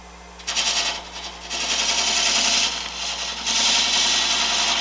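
Turning tool cutting the spinning wood at the neck of a lathe-turned bottle: a scraping hiss that starts about a second in and comes in several passes with short breaks, over the steady hum of the wood lathe's motor.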